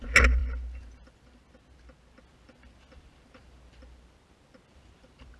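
A heavy knock less than half a second in as the fallen dirt bike is wrestled upright, with a short low rumble after it, then faint, evenly spaced ticking.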